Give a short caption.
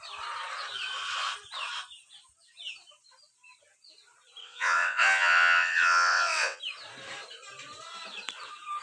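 A flock of heritage chickens clucking and calling throughout, with roosters crowing loudly several times.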